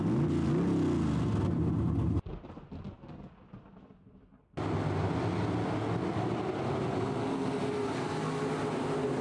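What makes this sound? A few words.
race cars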